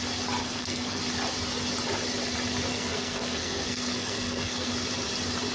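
Onion pakoras deep-frying in hot oil: a steady soft sizzle with scattered small crackles, over a steady low hum.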